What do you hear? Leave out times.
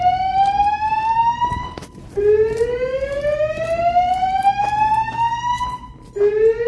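Fire alarm evacuation speakers on a Notifier voice-evacuation system sounding the slow whoop tone.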